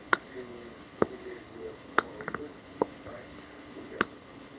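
Computer mouse buttons clicking: single sharp clicks roughly once a second, with a quick run of softer clicks just after the middle.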